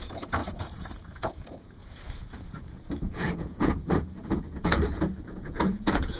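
Irregular knocks, taps and scrapes of handling on a plastic kayak's hull and deck, heaviest around the middle, over a low rumble.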